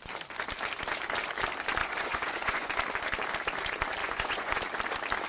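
A small crowd applauding: many hands clapping densely, swelling over the first second and then holding steady.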